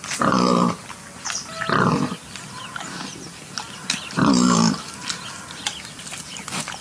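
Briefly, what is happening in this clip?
Wild boar grunting.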